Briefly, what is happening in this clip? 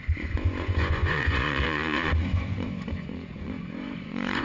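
Dirt bike engine revving hard, its pitch climbing again and again through the gears.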